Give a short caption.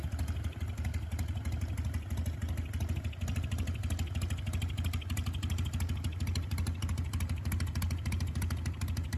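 1999 Harley-Davidson FXSTB Night Train's V-twin, breathing through a Mikuni HSR carburettor and S&S air cleaner, with a genuine-option muffler.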